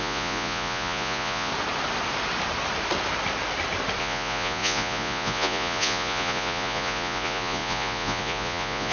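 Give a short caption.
Model trains running on a layout's track: a steady rushing hiss broken by a few sharp clicks.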